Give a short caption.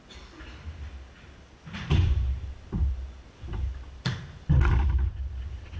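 Ball play in a jorkyball cage: about five hard thuds as the ball is kicked and slams against the walls, with room echo after each.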